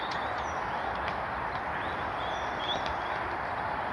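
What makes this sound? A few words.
birds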